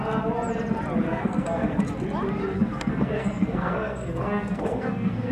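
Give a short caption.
Indistinct voices of people talking.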